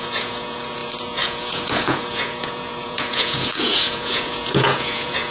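Paper and red double-sided sticky strip being handled: scattered light rustles and clicks, with a sharp tap about two seconds in and a longer rustle around four seconds, over a steady electrical hum.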